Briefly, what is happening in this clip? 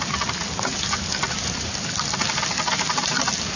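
Steady outdoor background hiss with patches of faint crackling and a few sharp clicks.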